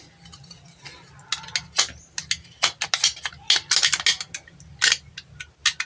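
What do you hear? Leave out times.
Pliers biting through and snapping off bits of a hard plastic radio battery cover.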